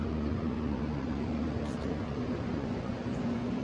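Steady whir of cooling fans with a low, even hum and a faint steady tone, from a large-format 3D printer standing idle with its heated bed still switched on.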